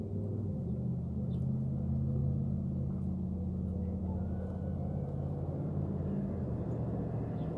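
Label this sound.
engine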